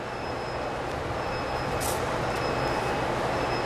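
Steady rumbling background noise of a large hall, with a brief rustling swish about two seconds in.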